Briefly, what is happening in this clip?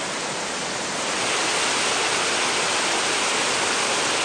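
Rushing water of the Niagara River's rapids and small cascades: a steady hiss of moving water. Its loudness and tone shift abruptly a few times.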